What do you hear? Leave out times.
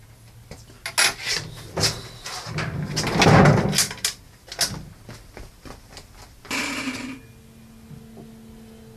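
Scattered clicks and knocks of bar clamps and tools being handled on a wooden workbench as a clamped-up door panel is adjusted.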